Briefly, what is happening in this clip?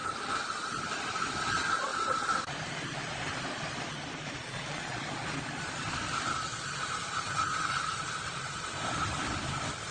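Handheld electric drill whining steadily as it bores into a solid wood table top, in two spells. After a short lull, an electric wood lathe runs with a higher two-pitched whine while a chisel scrapes and knocks against the turning spindle.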